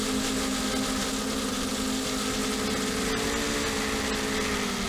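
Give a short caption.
FPV quadcopter's electric motors and propellers buzzing, picked up by its onboard camera.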